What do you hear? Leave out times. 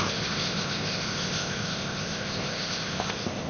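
A steady low engine hum.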